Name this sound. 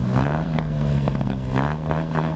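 motorcycle engine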